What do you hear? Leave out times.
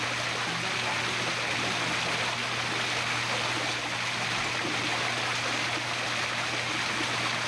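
Small waterfall cascading over rocks: a steady, continuous rush and splash of falling water.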